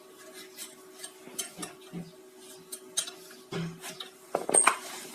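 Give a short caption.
Scattered light metallic clicks and taps of a wrench on the bolts of a small surface water pump, loosened slightly so the impeller no longer rubs against the housing wall, over a faint steady hum.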